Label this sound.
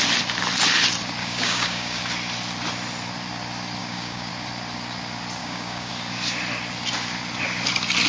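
footsteps in water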